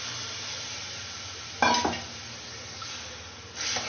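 Water poured into a hot simmering potato curry in a pan, making a steady hiss that slowly fades. A metal spoon clanks against the pan about two seconds in, and knocks and scrapes again near the end as the curry is stirred.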